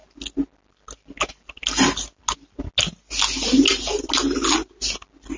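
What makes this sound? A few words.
chewing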